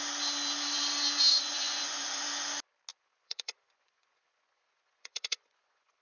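Palm router running steadily as it cuts a shallow recess a few millimetres deep into a hardwood mallet head. It stops abruptly about two and a half seconds in, and near silence follows with a few short clusters of faint clicks as a chisel pares the recess back to its marked line.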